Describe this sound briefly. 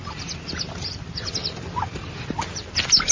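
Ducklings peeping.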